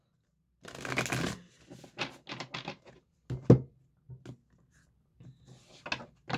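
A new Rosebud Tarot deck being shuffled by hand. A run of card rustle comes about half a second in, then a string of short shuffling sounds, with a sharper tap about three and a half seconds in.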